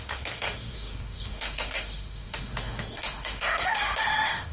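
Mallets tapping wood-carving chisels: a steady run of short sharp taps, several a second. A rooster crows about three and a half seconds in.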